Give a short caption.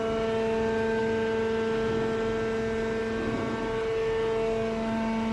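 Hydraulic cardboard baler running.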